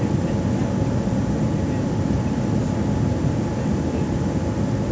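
Steady cabin noise inside a Boeing 787-9 airliner in flight: an even, low rumble of engines and airflow, with a faint steady tone over it.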